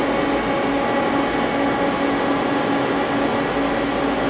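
Steady machine hum from a powered-up but idle Mazak CNC lathe, with a constant low tone and its overtones over an even hiss; the machine is not cutting.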